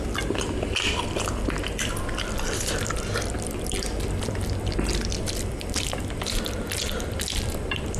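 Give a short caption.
Close-miked eating: a person chewing mutton curry and rice.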